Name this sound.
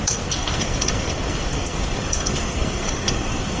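soldering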